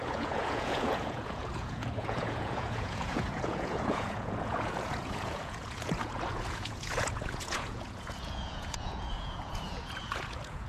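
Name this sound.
water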